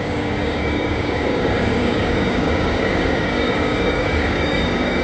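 Achilli GOLD CNC bridge saw running: a steady motor hum with a faint high whine over it.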